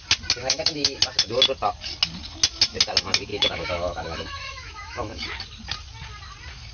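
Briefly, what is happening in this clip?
Hand hammer striking a red-hot golok blade on an anvil, forging it.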